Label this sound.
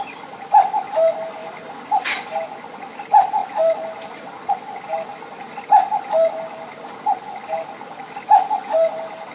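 cuckoo clock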